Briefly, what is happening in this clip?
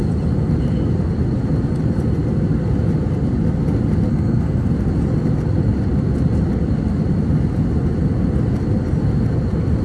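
Steady cabin noise of an Airbus A321-231 in its climb, heard from inside the cabin: its IAE V2500 turbofan engines at climb power and the rush of air past the fuselage. It is an even, low-pitched drone with no breaks.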